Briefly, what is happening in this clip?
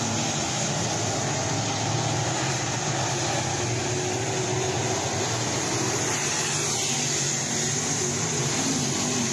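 A pack of dirt late model race cars running their V8 engines hard around a dirt oval, blending into one loud, steady drone whose pitch shifts a little as cars pass and go down the straights.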